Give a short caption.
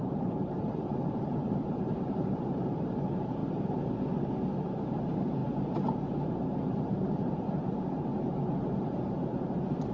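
Steady, muffled rumble of car engines idling while the cars stand still in a queue.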